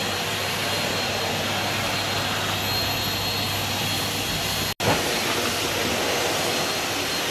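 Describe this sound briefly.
Vacuum cleaner running steadily with a high whine, its floor head working over a rug.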